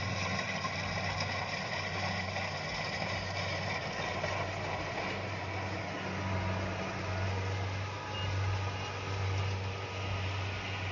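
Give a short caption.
Kubota DC-70 Plus rice combine harvester running as it cuts and threshes: a steady diesel engine hum with higher steady tones above it, growing louder as the machine draws closer.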